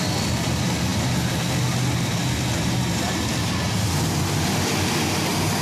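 Monster truck's supercharged V8 engine running as the truck drives across an indoor arena floor, a loud, steady, low-pitched engine note.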